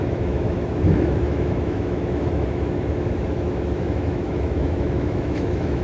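An engine running steadily, a low rumble with a steady hum, and a single thump about a second in.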